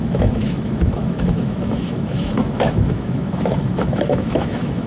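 Cardboard box of a fingerboard ramp kit being handled and opened on a wooden table: scattered light knocks and taps, about seven in all.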